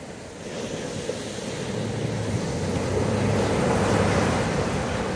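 Ocean surf breaking on a sandy beach and against shoreline rocks: a rush of noise that builds from about half a second in, peaks past the middle and eases off near the end.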